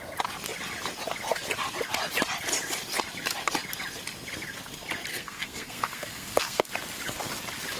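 Open wood fire crackling, with many small sharp pops and snaps over a steady hiss.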